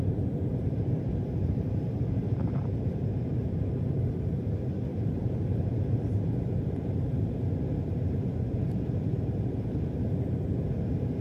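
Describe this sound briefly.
Jet airliner cabin noise at a window seat over the wing in flight: a steady, loud, low rumble of the engines and the air rushing past the fuselage.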